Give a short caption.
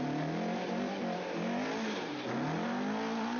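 Rally car engines revving hard on a gravel stage, the pitch climbing and dropping with each gear change. The sound breaks off abruptly a few times, where it switches from one car to another.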